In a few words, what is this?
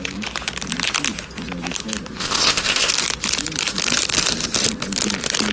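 plastic bag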